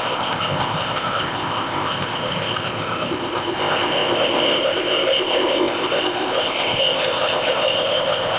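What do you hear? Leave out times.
O scale model freight train running past on the layout track: a steady rolling rumble of metal wheels on rail with a mechanical whine.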